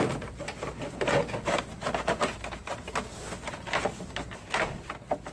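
Hard plastic battery cover being slid down around a car battery and pressed into place: a run of irregular plastic knocks, scrapes and clicks.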